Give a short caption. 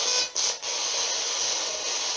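Spirit box sweeping through radio stations.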